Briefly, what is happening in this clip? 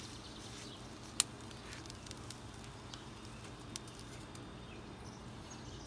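Jalapeño peppers being turned by hand on gas grill grates, with a few sharp clicks as they are moved and set down, over a steady low hum and faint bird chirps.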